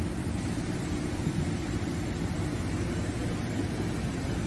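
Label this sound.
wind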